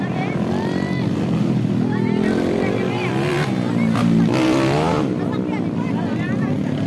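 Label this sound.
motorcycle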